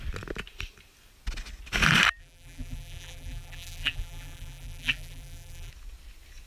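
A cat brushing against a camera resting on a wooden floor and playing nearby: scuffs and knocks, with a loud rustling scrape about two seconds in. Later come two single sharp taps on the floor.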